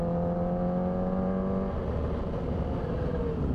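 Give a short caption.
Kawasaki Ninja H2's supercharged inline-four engine running at a steady cruise with wind rush.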